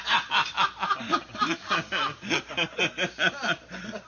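Men laughing, with quick repeated laughs that tail off near the end.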